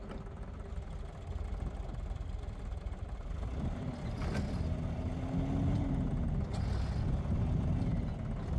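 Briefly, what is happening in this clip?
Diesel tractor engines running under load as one tractor tows another out of deep mud.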